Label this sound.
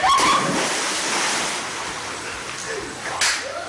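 splash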